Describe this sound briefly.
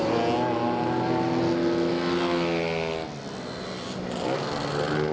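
Tuned 130cc racing scooter engines revving hard on a short circuit, the engine note climbing as the bikes accelerate and dropping away as they pass, over and over.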